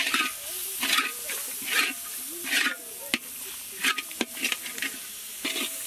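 Long metal ladle scraping and stirring spices and oil around a large kadai, a rasping scrape with a metal click about once a second, over steady frying sizzle.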